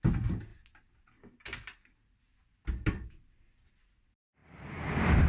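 Clunks and knocks of a vintage battery charger's metal case being handled on a workbench: a loud clunk just after the start, a few lighter knocks, and another clunk about three seconds in. Then a whoosh swells up near the end and starts to fade.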